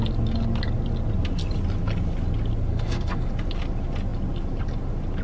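Chewing a mouthful of breaded fried chicken tender with the mouth closed: scattered soft clicking mouth sounds over a steady low hum inside the car's cabin.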